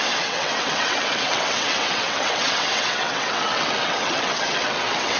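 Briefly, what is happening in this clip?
Double-stack intermodal freight train's well cars rolling past: a steady, loud rush of steel wheels on rail, with scattered clicks.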